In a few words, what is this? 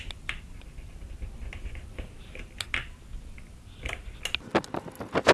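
knife blade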